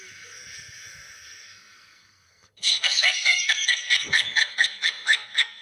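A faint steady hiss, like a running tap, for about three seconds, then loud, high-pitched laughter: a rapid string of snickering giggles.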